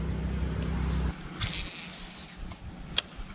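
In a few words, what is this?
engine hum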